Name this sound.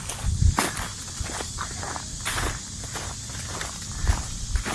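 footsteps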